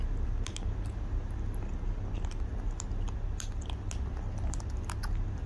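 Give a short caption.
Kitten chewing a piece of dry cat kibble.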